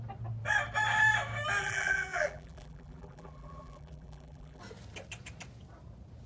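A gamefowl rooster crows once, a call of about two seconds starting about half a second in. Faint scratches and a brief soft call follow.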